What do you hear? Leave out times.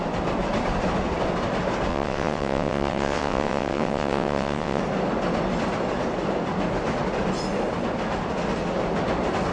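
Loaded container flat wagons of an electric-hauled freight train rolling over a steel plate-girder bridge: a steady rumble with the clickety-clack of the wheels.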